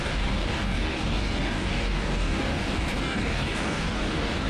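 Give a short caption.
Samosas deep-frying in a large aluminium wok of oil over a gas burner: a steady noisy roar with a low rumble and a sizzle.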